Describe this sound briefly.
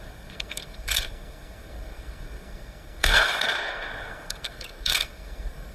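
Shotgun shots, loud and echoing, with lighter clicks and clacks of the gun being handled and loaded.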